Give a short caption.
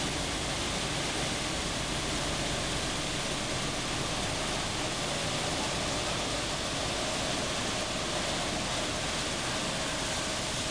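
Sunflower seed hulling and sorting machinery running: a loud, steady rushing noise of seeds pouring through chutes and over vibrating sieves, with a faint steady tone underneath.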